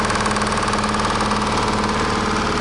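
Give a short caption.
Detroit Diesel 1-71 single-cylinder two-stroke diesel engine running steadily with an even knock, its speed unchanging.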